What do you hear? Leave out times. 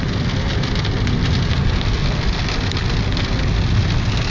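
Steady rumble and hiss of a car driving on a wet road, heard from inside the cabin.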